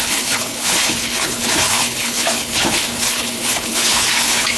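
Gloved hand kneading marinated chicken thighs in a glass bowl: wet squishing of the meat and sauce with the rustle of a thin plastic glove, in irregular short strokes.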